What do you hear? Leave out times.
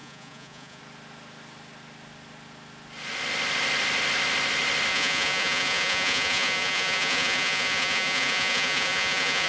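An engine running steadily.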